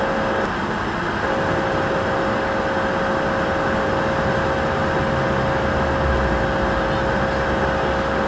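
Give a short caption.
Old television's static hiss.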